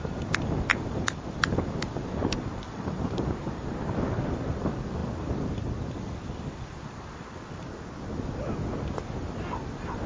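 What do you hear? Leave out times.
Wind buffeting the microphone, making a continuous uneven low rumble.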